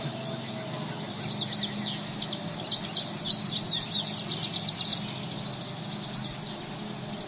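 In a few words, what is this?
nature ambience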